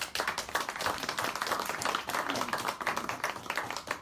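A small group clapping in applause at the end of a speech, starting abruptly and dying down near the end.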